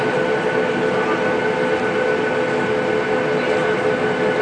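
Boeing 737-800's CFM56 turbofan engines running at low power on the ground, heard inside the cabin: a steady whine over a constant rushing hiss.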